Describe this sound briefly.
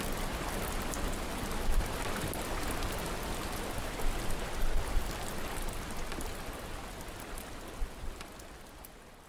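Steady rain falling on still water, with the patter of many individual drops striking the surface.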